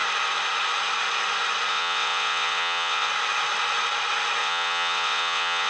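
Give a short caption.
ESU LokSound decoder's diesel sound for a model Euro Dual locomotive, played through a small bass-enhanced speaker: the engine idling steadily with its cooling fan whirring.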